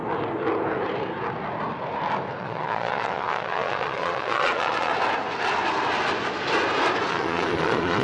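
Fighter jet flying past, its engine roar steady, then harsher and crackling from about halfway through.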